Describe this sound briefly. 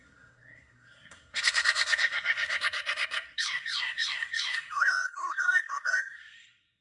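A caged masked laughingthrush (poksay Hongkong) singing loudly: phrases of fast, repeated whistled notes broken by short pauses.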